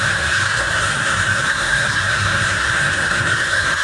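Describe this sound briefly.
Mini electric chainsaw, given two short blips of the trigger.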